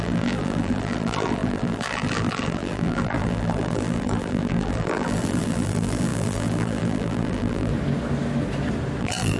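Metal cooking utensils clinking and tapping against a small pan and bowls while oyakodon is cooked over a gas burner: a handful of sharp clinks, the loudest about five seconds in, over a steady low hum.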